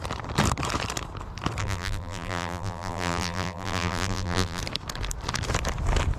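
Plastic soft-bait package crinkling and crackling in irregular bursts as it is handled close to the microphone, over low wind rumble on the microphone.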